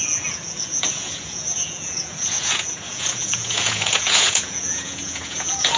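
A steady, high-pitched insect drone with leaves rustling and twigs clicking as the branches of a rose apple (jamrul) tree are handled. One sharp snap comes about two-thirds of the way through.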